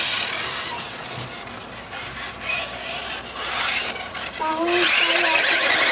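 Brushless electric RC buggy driving and cornering: a raspy, hissing drive and tyre noise that falls back about one and a half seconds in and grows louder from about four and a half seconds in.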